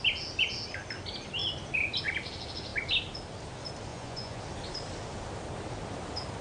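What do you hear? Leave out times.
Forest ambience.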